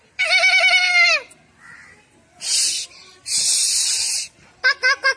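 A horse neighing once, a wavering whinny that falls in pitch at the end, then two snake-like hisses, then a hen clucking in a quick run of short clucks, about six a second.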